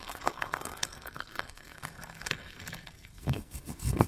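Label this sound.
blender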